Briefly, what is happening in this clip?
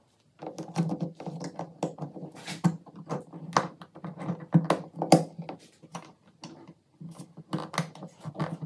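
Small steel parts of an MP5 trigger housing being handled and fitted together by hand: a steady run of clicks, taps and light metal scrapes.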